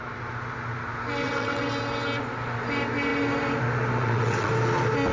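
EMD diesel locomotive approaching with its engine drone growing louder, sounding its horn twice: a longer blast about a second in, then a short one.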